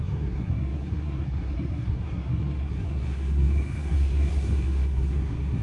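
Steady low background rumble, a little stronger in the second half, with a faint thin high tone joining about halfway through.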